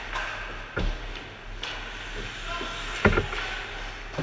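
Ice hockey play around the net: three hard thuds of puck, sticks or bodies against the boards and goalie, about a second in, the loudest just past three seconds, and another near the end. Short scrapes of skate blades on the ice between them, over a steady low rink hum.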